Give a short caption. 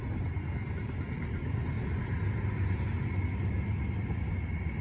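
Union Pacific freight train rolling past, cars of covered hoppers and tank cars: a steady, loud rumble and clatter of steel wheels on the rails.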